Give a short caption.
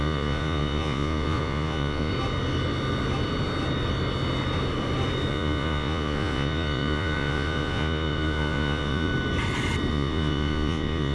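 DN Solutions DVF5000 five-axis CNC machining center reaming holes in 4140 alloy steel with a six-tooth Kennametal KenReam carbide reamer at 184 inches a minute, under flood coolant. It makes a steady whine of several held tones over a hiss.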